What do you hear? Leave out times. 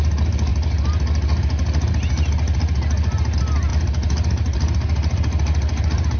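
Fourth-generation Chevrolet Camaro's V8 idling loudly with a deep, steady rumble.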